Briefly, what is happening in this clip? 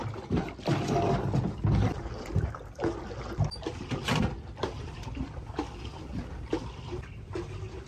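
Irregular knocks and clatter of wood against a sheet-metal wood stove as a stick stirs the fire.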